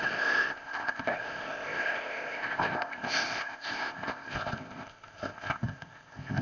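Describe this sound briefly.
Water splashing and slapping against a kayak's hull as it moves through small waves, coming in uneven surges.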